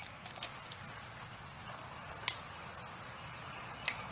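Light handling clicks and taps from hands working a small object, with two sharper clicks about two and a half seconds in and near the end, over a low steady background hum.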